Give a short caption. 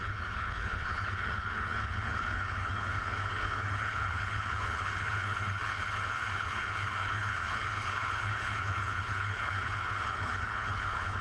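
2014 Yamaha R1's inline-four engine at a steady cruise under heavy, constant wind and road noise, its note faint and rising and falling slightly. The engine is being run in, held below 6,500 rpm.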